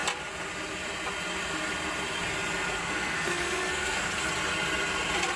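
Fishing boat's engine running steadily at a constant speed.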